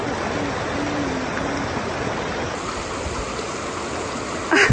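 Shallow creek running over rocks, a steady rush of water. Near the end a short voice cuts in briefly.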